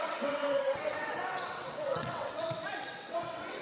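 Live basketball game sounds in a gymnasium: a basketball bouncing on the hardwood floor and players' footfalls, under a steady mix of indistinct voices and shouts from players and spectators.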